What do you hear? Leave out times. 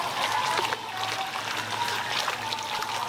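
Water trickling and splashing steadily into a pool as it runs off an artificial rock feature, with a faint steady hum underneath.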